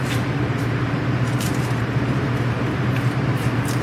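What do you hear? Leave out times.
Small crackles and clicks of a yellow onion's dry skin being peeled off by hand with a paring knife, over a constant low hum and low voices.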